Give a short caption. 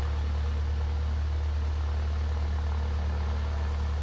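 Cessna 152's four-cylinder Lycoming engine and propeller running at low power, a steady low drone heard from inside the cockpit.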